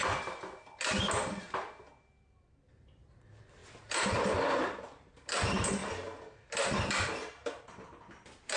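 Mud motor's 6.5 hp gas engine being pull-started by its recoil rope, cold and not run in two months. It cranks over in about eight short yanks, with a pause of a couple of seconds after the second one, and never catches. The owner suspects the carburetor needs cleaning.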